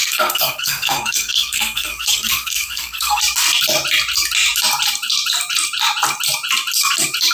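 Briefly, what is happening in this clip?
A steady hissing crackle made of dense, rapid ticks, mostly high-pitched, like running water or sizzling.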